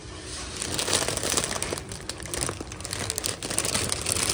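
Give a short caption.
Clear plastic bag crinkling as it is handled by hand.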